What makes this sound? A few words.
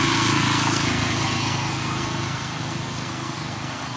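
motor vehicle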